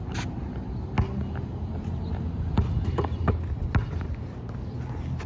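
Basketball bouncing on a hard outdoor court: a handful of sharp thuds, the loudest about a second and a half apart, with weaker taps between, over a steady low background rumble.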